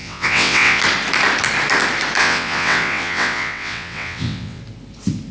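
Audience applauding, the clapping starting under half a second in and dying away over the next four seconds or so. A couple of low thuds near the end.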